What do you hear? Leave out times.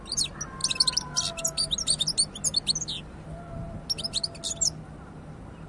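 European goldfinch singing.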